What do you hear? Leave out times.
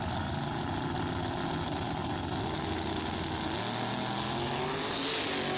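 Drag cars' engines at full throttle through tire-spinning burnouts, revving up and down in sharp sweeps.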